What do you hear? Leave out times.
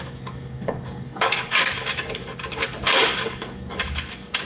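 Hand ratchet wrench clicking in several quick bursts as bolts are turned, with short pauses between the runs.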